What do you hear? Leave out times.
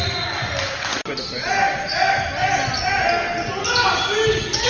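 Basketball game in a gym: a ball bouncing on the hardwood and knocks of play, with indistinct shouting and chatter from players and bench, echoing in the large hall.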